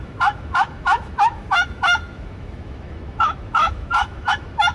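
Handmade friction pot call worked with a wooden striker, playing turkey hen yelps: a run of about seven yelps at roughly three a second, a pause of about a second, then five more. Each yelp breaks from a higher note down to a lower one.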